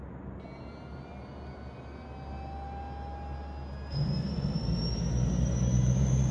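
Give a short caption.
OH-58 Kiowa Warrior helicopter starting up: its turboshaft engine whines and keeps rising in pitch as it spools up, with the rotor's low beat building underneath.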